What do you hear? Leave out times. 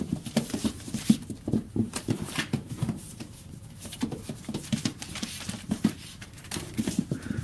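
Nearly four-week-old border collie puppies scampering and scuffling in their pen: irregular patter and taps of small paws and claws on towels and newspaper.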